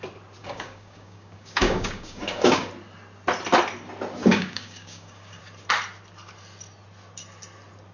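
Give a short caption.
Kitchen handling sounds.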